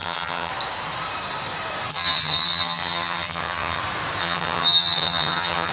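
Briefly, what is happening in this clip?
Volleyball tournament hall ambience: a steady, echoing murmur of crowd voices from many courts.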